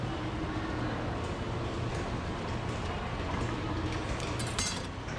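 Steady rumbling background din with a constant low hum, broken near the end by a quick rattle of light clinks.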